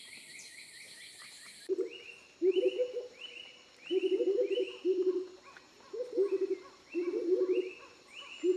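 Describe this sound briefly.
Motmots calling.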